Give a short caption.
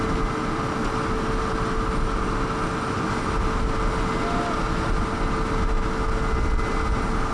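Asphalt paver running steadily as its screed lays fresh asphalt: a dense low diesel rumble with a steady hum over it.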